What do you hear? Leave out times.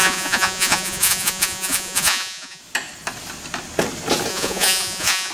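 Irregular clicking and knocking of plastic bumper trim and its retaining clips being pried and worked loose by hand and screwdriver.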